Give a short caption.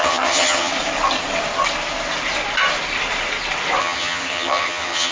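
Close-up mouth sounds of eating spaghetti.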